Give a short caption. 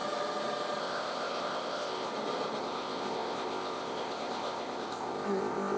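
A few metal clinks.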